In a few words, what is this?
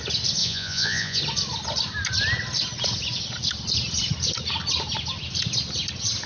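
birds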